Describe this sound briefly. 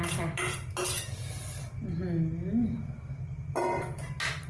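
Metal pot and utensils clanking against a large metal serving tray in a series of sharp knocks.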